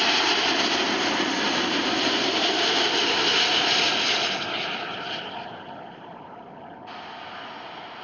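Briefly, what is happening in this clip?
British Airways Boeing 777 passing low overhead on final approach.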